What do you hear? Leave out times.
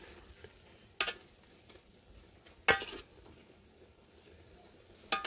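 Vegetables being stirred in a metal cooking pot over a wood fire: a run of sharp clicks and knocks against the pot.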